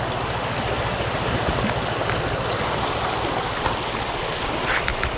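Shallow creek running steadily over stones and gravel, with a sharp knock near the end.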